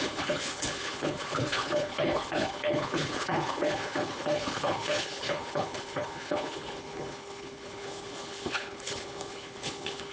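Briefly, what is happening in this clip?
Arc welding a steel bracket onto an axle housing.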